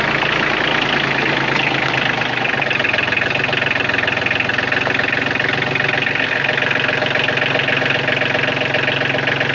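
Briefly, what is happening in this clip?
Compact tractor's diesel engine running steadily while its front loader lifts a log onto a sawmill bed.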